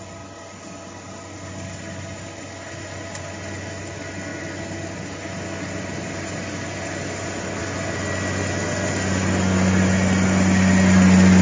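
Kubota DC-70 combine harvester's diesel engine running, growing steadily louder and peaking near the end.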